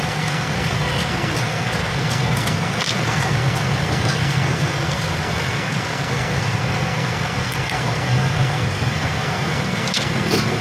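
Short plastic clicks and taps from a wall switch-socket's housing being pried apart and handled: one about two and a half seconds in and several close together near the end, over a steady low hum.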